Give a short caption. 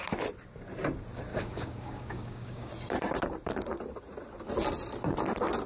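Digging by hand in loose dirt and roots to free a buried bottle.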